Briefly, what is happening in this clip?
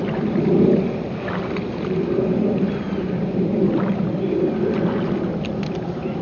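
Small waves lapping at the lake shore in a light wind, with the soft whir of a spinning reel being cranked to retrieve a lure.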